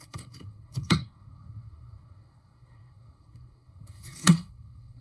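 Scissors snipping through the warp threads of a woven band on an inkle loom, cutting the finished band free: a few faint snips, a sharp double snip about a second in, and a louder single snip near the end.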